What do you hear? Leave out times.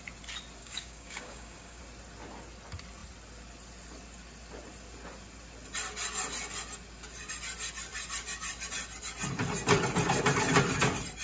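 A whisk scraping rapidly around a skillet of gravy.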